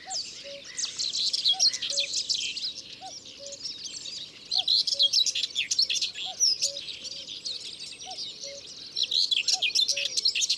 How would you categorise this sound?
Soundscapes > Nature